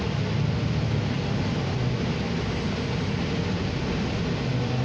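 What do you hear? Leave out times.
Cabin noise of a 2018 New Flyer XD40 diesel city bus under way.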